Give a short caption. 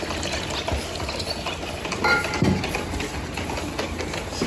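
Calves mooing.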